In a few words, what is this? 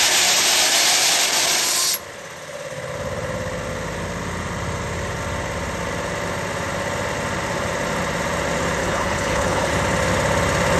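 air compressor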